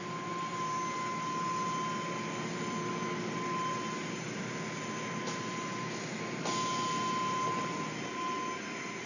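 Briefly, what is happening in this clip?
Automatic car wash running: cloth wash strips and brushes slapping over the car while water and foam spray down, a steady wash of noise with a thin, steady high tone.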